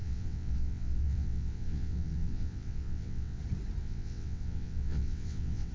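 Low, uneven rumble of motorboat traffic on a canal, heard from the bow of a gondola.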